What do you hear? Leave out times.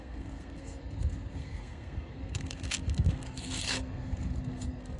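Dry, papery skin of a red onion crackling and tearing as it is pared off with a pocket knife, in short scattered bursts.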